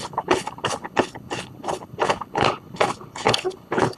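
A hand spray bottle misting water onto paper to moisten it, pumped rapidly in short hissing squirts, nearly three a second.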